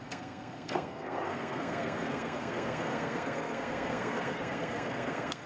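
Leblond Regal engine lathe running with a steady mechanical drone. A clunk about a second in is followed by louder running with a high whine, and there is a short click near the end.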